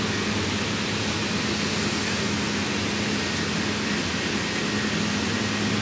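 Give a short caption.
Steady rushing of a small waterfall, a constant even hiss with no single events, over a faint low hum that comes and goes.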